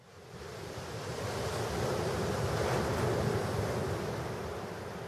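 Waves washing as a steady rush of water noise that fades in from silence, swells to a peak about three seconds in, then eases off.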